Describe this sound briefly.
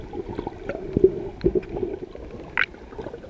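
Muffled underwater sound picked up by a camera in a waterproof housing: water sloshing and gurgling in uneven swells, with scattered small clicks.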